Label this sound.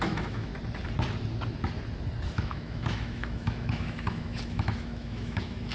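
footsteps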